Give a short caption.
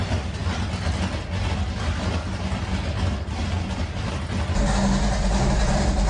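Freshly installed pickup truck engine on new EFI, running steadily.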